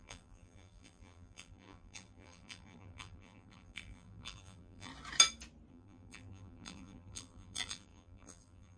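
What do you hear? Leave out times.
Metal chopsticks clicking and tapping against dishes during a meal, as scattered light clicks. Three sharper clinks stand out.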